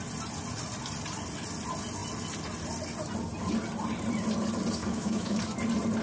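Kitchen faucet running into a stainless sink while hands are washed under the stream. About halfway through, the sound of the running water changes and grows a little louder.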